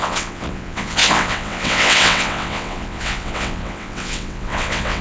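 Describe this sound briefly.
Kittens' claws scratching and scrabbling on cardboard box walls as they climb.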